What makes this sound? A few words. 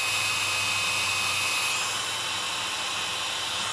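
heat gun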